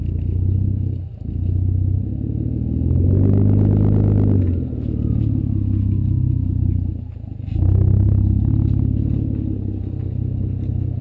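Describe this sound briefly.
Exhaust of a 2010 Ford Taurus SHO's twin-turbo 3.5-litre EcoBoost V6 through a custom cat-back.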